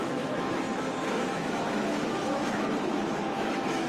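Steady rushing background noise of a busy indoor shopping mall, with faint voices mixed in.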